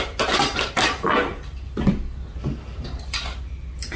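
Tarot cards being shuffled and handled: a quick run of soft clicks and flicks in the first second and a half, then a few scattered ticks.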